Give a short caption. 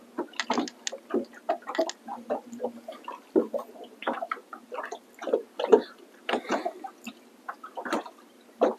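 Small waves lapping and slapping against a boat hull.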